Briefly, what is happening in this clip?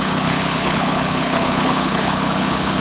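Mobile band sawmill's 15 hp petrol engine running steadily under load while the band blade saws along a birch log.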